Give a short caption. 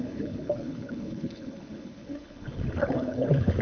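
Scuba diver breathing through a regulator underwater, heard from the camera.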